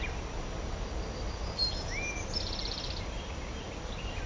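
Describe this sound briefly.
Wild songbirds singing over a steady low outdoor rumble.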